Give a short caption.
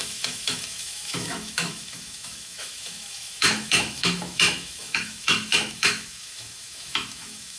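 A spoon stirring, scraping and clinking against a small pan of curd cheese.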